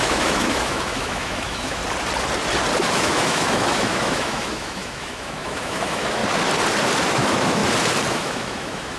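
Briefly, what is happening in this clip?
Ocean surf.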